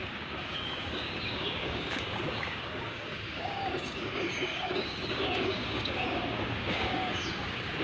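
Several birds chirping and calling, with short quick chirps at high pitch and a few lower call notes, over a steady outdoor background hiss.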